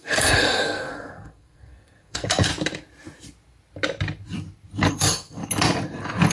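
A short metallic ring fading out near the start, then a run of small metal clicks and rattles as the bench vise is loosened and the brass lock cylinder is handled out of its jaws.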